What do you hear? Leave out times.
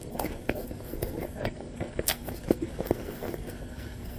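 A person biting and chewing pizza close to the microphone: irregular crunchy, wet mouth clicks.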